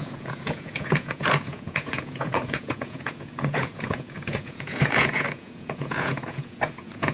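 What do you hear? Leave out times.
Fresh yellow peppers being packed by hand into a large plastic jar for pickling. The peppers rustle and scrape against each other and the jar's plastic walls in irregular bursts of clicks and crackles.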